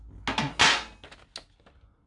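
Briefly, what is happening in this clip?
A metal tin of Derwent Graphitint pencils being handled.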